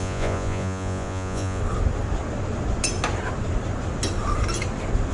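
Metal spoon clinking against a cooking pan about five times, each strike ringing briefly, over a steady background hiss.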